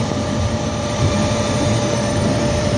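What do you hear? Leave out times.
CNC router's electrics humming steadily with several held high tones, and a few sharp clicks scattered through.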